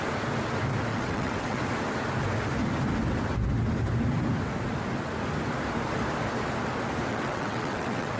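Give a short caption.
Heavy tropical rain pouring steadily on leaves and corrugated metal roofing.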